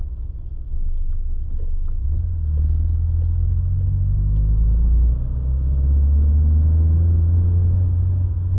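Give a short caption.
A Morris Minor Traveller's four-cylinder A-series engine and road noise, heard from inside the car while it is driven.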